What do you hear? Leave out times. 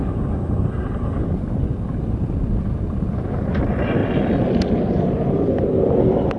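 Iceboat runners on lake ice making a rushing noise, mixed with wind on the microphone.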